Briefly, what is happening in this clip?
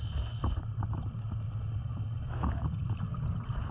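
Scuba regulator breathing underwater.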